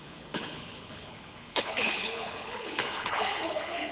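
Badminton racket strikes on a shuttlecock during a rally: four sharp hits about a second apart, the last two in quick succession near the end, with players' voices in between.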